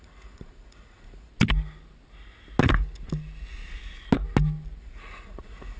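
Climber's body-mounted camera and gear knocking and scraping against sandstone while squeezing up a crack: four sharp knocks, the last two close together, with rubbing and scraping between them.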